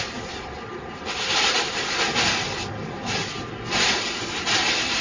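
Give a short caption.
Cabin of a Sapporo streetcar M100-series tram, quiet, with a few short hisses at irregular moments.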